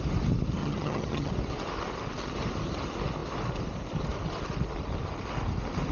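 Wind buffeting the microphone of a skier's camera on a downhill run: a steady, deep rushing noise that swells and dips.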